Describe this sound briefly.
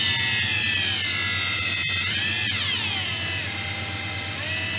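High-speed CNC milling spindle of a KERN 1016 whining as it spins down from high speed, its pitch falling slowly.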